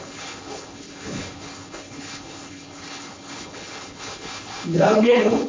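Whiteboard duster rubbing back and forth across a whiteboard in repeated strokes, wiping the marker off. A man's voice is heard briefly near the end.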